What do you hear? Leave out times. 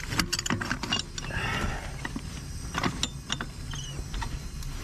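Metal clicks and light scraping as the bolt of an adjustable gas-riser foundation bracket is worked and tightened by hand, many short irregular clicks with a few small squeaks. A steady low hum runs underneath.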